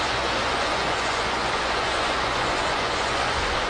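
Steady rushing of river water, with a low rumble coming in near the end.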